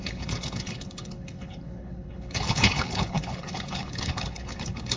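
Plastic zip-top bag crinkling and rustling as chopped onion is scooped out of it with a plastic measuring cup: a run of small, quick crackles that pauses for about a second early on, then picks up again more densely.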